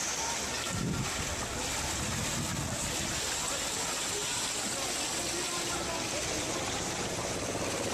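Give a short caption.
Pool water splashing and churning from a swimmer's flutter kick at the surface.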